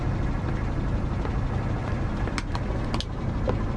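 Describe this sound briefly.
Car tyre rolling slowly over toy plastic fruits on asphalt, crushing them with scattered crackles and pops over a steady low engine rumble.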